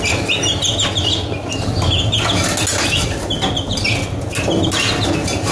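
Baby chicks peeping: many short, high chirps that fall in pitch, with a few soft rustles.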